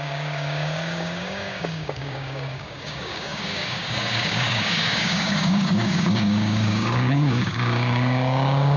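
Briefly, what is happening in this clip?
Rally cars at full throttle on a wet gravel stage: the engine revs climb and break off again and again at gear changes, with the hiss of tyres throwing wet gravel and water. The first car is a white Ford Escort.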